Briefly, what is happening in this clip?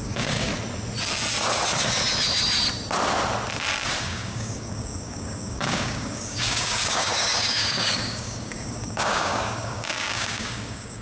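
Roman candles firing shot after shot.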